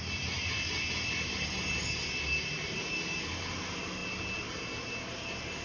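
Steady machine drone: an even rushing noise with a thin, steady high whine over it.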